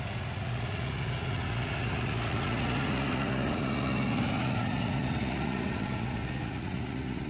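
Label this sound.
tractor engine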